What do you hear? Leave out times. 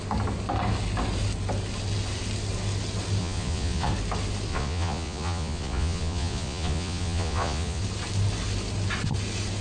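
Chopped onions sizzling in oil in a nonstick frying pan while a wooden spoon stirs and scrapes through them, with a steady low hum underneath.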